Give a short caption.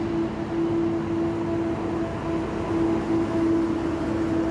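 Class 721 diesel-electric locomotive hauling a passenger train slowly past at close range: a steady engine drone with overtones over the rumble of the locomotive and the coaches rolling by.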